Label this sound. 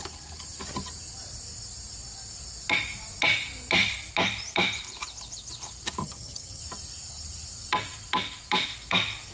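hammer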